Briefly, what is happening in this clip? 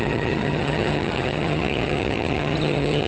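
Go-kart heard from on board, running hard around a track: its motor note rises on the straights and drops back for each corner, over a constant rush of noise.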